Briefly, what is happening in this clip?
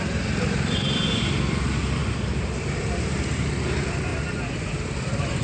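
Indistinct voices over a steady low background hum.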